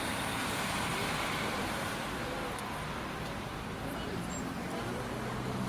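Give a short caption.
NJ Transit NABI 40-SFW city bus pulling away from a stop and accelerating up the street, its engine noise mixed with steady street traffic.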